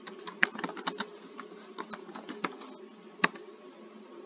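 Computer keyboard typing: a quick run of keystrokes for about three seconds, then a single sharper click a moment later, over a faint steady low hum.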